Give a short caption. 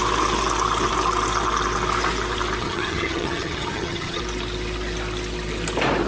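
Water pouring from a refrigerator door dispenser into a plastic cup of ice cubes, a steady stream with a faint hum underneath, its pitch rising slightly as the cup fills.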